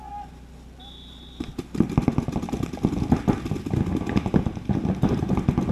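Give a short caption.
A short high beep.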